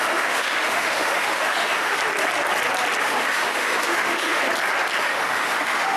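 Church congregation applauding, a steady, even round of clapping.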